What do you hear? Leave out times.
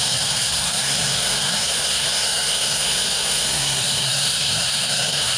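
Hand-held pneumatic paint-chipping tool running steadily against painted steel bolt heads, knocking the paint off them.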